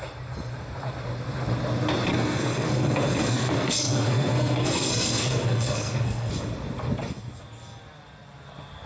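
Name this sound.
electric train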